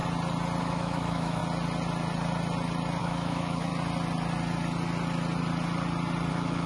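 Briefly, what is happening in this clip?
Small engine driving a floating fish-feed pellet extruder, running at a steady speed as the machine turns out pellets.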